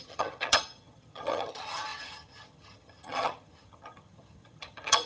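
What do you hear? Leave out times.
Sheet steel clanking and scraping as it is set into a chop saw's vise and the vise is cranked tight: a series of separate metallic knocks and rubs.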